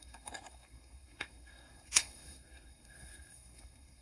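Small clicks and light metallic taps as the screw-down caseback of a Seiko 6105-8110 diver's watch is turned off by hand and lifted away, with one sharper click about two seconds in.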